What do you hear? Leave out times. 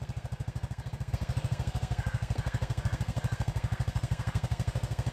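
ATV engine running with a steady, even thumping pulse.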